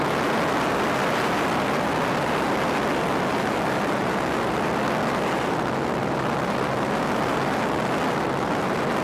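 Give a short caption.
Steady drone of a light aircraft in flight: engine, propeller and rushing air heard from inside the cabin.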